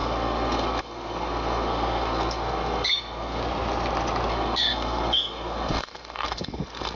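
Rosy-faced lovebirds bathing in a shallow dish of water, splashing and flapping their wet wings in a steady spatter. Three short high chirps come about two and a half, four and a half and five seconds in, and there are scattered light taps near the end.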